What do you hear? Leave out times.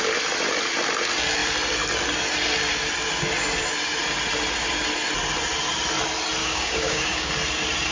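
Electric hand mixer running steadily on medium speed, its twin beaters creaming butter and caster sugar in a plastic bowl, with occasional knocks as the beaters touch the bowl.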